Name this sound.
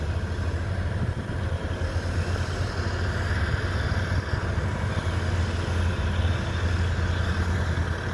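heavy machinery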